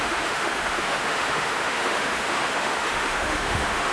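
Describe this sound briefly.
Small trout stream running over stones, a steady rushing babble of water.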